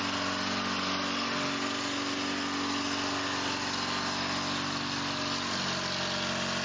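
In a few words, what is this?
engine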